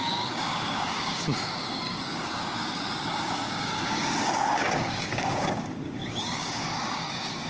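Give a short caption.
Radio-controlled toy car running on asphalt, its motor whining up and down in pitch as it speeds up and slows, over the rolling noise of its wheels.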